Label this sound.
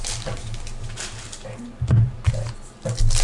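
card pack wrapper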